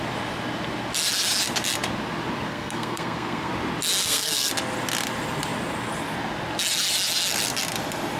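Spinning reel cranked in short bursts of about a second, roughly every three seconds, its gears whirring as a hooked sturgeon is reeled in on a heavily bent rod.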